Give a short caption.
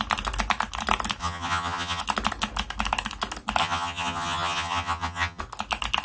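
Continuous typing on a COX Galleon aluminium mechanical keyboard fitted with Kailh Box Jade thick clicky switches: a dense stream of sharp key clicks, with a few brief pauses.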